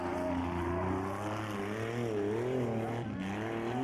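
Lifted mud truck's engine revving hard as it tears through a dirt track, its pitch surging up and down every half second or so, with a brief drop about three seconds in.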